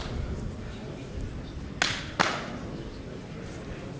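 Two sharp smacks about half a second apart, ringing briefly in a large hall, over a low steady hall rumble.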